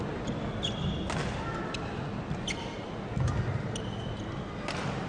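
Badminton rally: three sharp racket strikes on the shuttlecock, about a second and a half apart. Between them come short high squeaks of court shoes and thuds of footfalls and lunges on the court mat, over a steady hall background.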